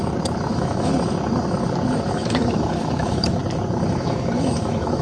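Small boat's engine idling steadily at low speed, with a few faint clicks over it.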